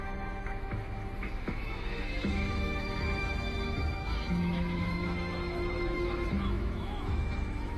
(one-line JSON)
{"title": "Lishui Road, Shanghai - singing", "date": "2013-11-27 18:13:00", "description": "People singing in the street, Traffic Sound, Binaural recording, Zoom H6+ Soundman OKM II ( SoundMap20131127- 6 )", "latitude": "31.23", "longitude": "121.49", "altitude": "16", "timezone": "Asia/Shanghai"}